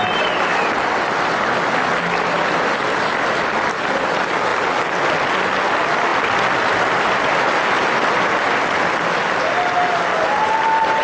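Audience applauding steadily, with a few shouts from the crowd near the end.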